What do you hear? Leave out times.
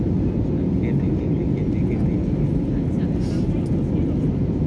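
Steady cabin noise inside an Airbus A320-family jet airliner in flight: an even, deep rush of engine and airflow noise.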